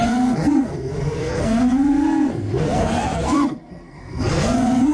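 FPV quadcopter's brushless motors whining, the pitch rising and falling with the throttle; the throttle is chopped a little under four seconds in and the motors spool back up about half a second later.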